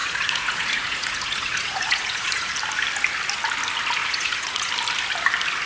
A small waterstream in an abandoned iron mine and far reverberation of our discussions.
France, 20 March, 09:45